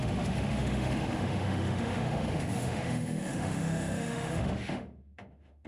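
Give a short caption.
Reciprocating saw cutting through the thin aluminum hull of an old rowboat.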